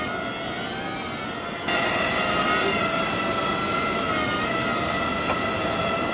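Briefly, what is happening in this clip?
Quadcopter drone propellers whining steadily, the pitch wavering slightly as the motors adjust to hold and track.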